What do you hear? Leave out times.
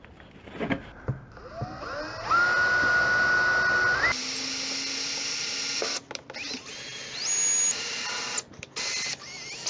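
Crinkling and clicks from a protective foam sheet and tape being handled.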